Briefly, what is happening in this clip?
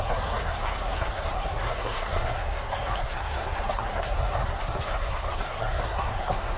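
Shallow chalk stream flowing, a steady trickling and babbling made of many small splashes.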